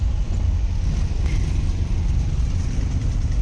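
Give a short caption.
A car driving slowly, heard from inside the cabin: engine and road noise as a steady low rumble.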